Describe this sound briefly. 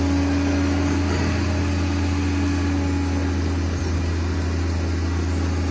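Steady low machine hum, like an engine running at constant speed, holding the same pitch throughout.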